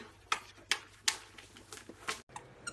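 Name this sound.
dog digging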